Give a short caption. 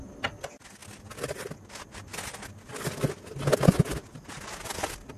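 Small clicks, taps and rattles of a hand screwdriver, screws and plastic cabinet parts being handled while a 1990 Polytron mini compo is taken apart.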